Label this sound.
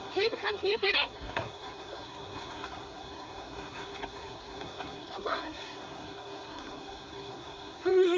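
children playing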